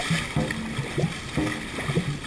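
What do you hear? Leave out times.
Dragon boat crew paddling in unison.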